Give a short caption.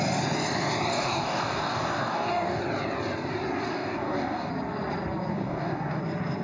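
JETFAN-120 PRO electric ducted fan of a large model jet, driven by a HET 800-73 motor, running at high power in a fast pass: a loud rushing whine with sweeping tones.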